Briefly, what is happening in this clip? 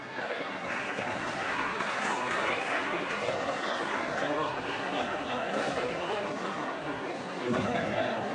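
Overlapping voices of spectators and coaches calling out in an echoing gymnasium, with no single voice clear enough to make out words.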